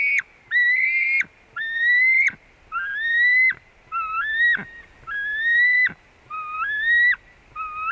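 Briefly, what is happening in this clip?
A juvenile eagle's begging calls.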